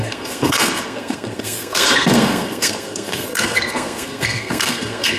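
Badminton rally: sharp cracks of rackets hitting a feathered shuttlecock about once a second, traded between the two players, with short squeaks of court shoes on the mat between the hits.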